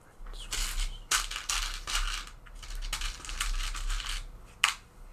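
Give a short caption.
Small parts being handled on a workbench: an irregular run of light clicks, knocks and rattles as 3D-printed plastic parts are moved about and small metal screws clink.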